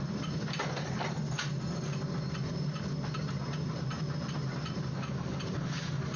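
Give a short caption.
Forging hammer/power press machinery running with a steady low drone, with scattered light metallic clanks and knocks as hot steel is handled at the die.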